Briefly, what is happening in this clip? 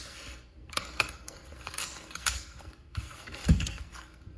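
Toy model Plymouth Prowler being crushed under high-heeled platform sandals: irregular cracking, snapping and crunching of its parts.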